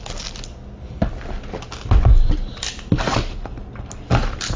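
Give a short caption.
Plastic shrink-wrap crinkling and tearing as a cardboard hobby box of trading cards is unwrapped.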